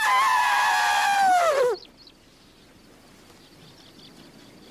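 Elephant trumpeting: one high, loud call of about two seconds that holds its pitch and then slides down as it ends.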